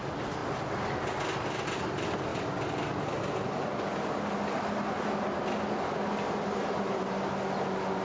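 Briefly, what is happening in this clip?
Sunwin city bus under way, heard from inside the cabin: steady running noise from the engine and tyres on the road.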